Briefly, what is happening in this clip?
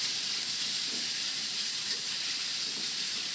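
Ground spice paste with lemongrass frying in hot oil in a stainless steel wok, a loud steady sizzling hiss as it is stirred with a spatula.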